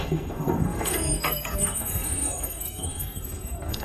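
Light, high-pitched metallic jingling with a few sharp clicks, from about one to three seconds in, over faint voices.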